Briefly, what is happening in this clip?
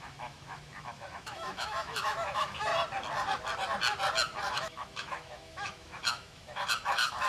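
A flock of flamingos honking over one another in a squabble, many rapid goose-like calls at once.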